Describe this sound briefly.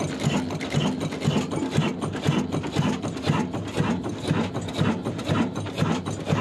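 Old Ruston Hornsby stationary diesel engine running steadily, with a fast, even mechanical clatter.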